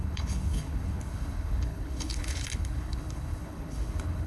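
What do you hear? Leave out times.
A Scandi-ground carbon-steel bushcraft knife cutting into a wooden stick while carving a square notch: scattered sharp clicks and short scraping cuts as wood is shaved away. A steady low rumble runs underneath.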